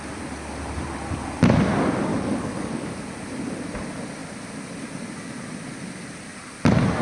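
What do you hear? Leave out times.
Aerial fireworks shells bursting overhead.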